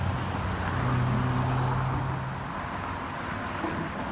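Road traffic passing close by: a steady rush of tyres, with the low hum of a large vehicle's engine that fades out about two-thirds of the way in.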